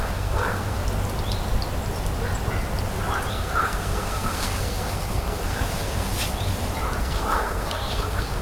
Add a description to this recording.
Afternoon walk in the woods of Zelem on a sunny day in April. You can hear frogs, birds, mosquitos and the wind. Recorded with Zoom H1